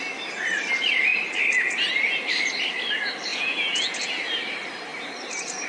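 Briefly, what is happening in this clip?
A chorus of songbirds chirping and calling, many short quick notes over a steady hiss.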